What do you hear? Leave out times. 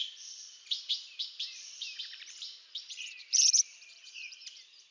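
A group of small songbirds twittering and chirping without pause, high-pitched.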